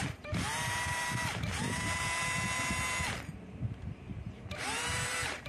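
Cordless drill-driver run with no load in short trigger pulls, each spinning up with a rising whine, holding a steady motor whine and then stopping. There are about five runs with a pause in the middle, and the last two are lower in pitch as the drill is tried at fast and slow speed.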